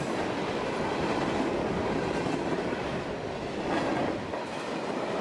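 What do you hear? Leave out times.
Freight train of covered hopper cars rolling past close by: a steady, loud noise of steel wheels running on the rails.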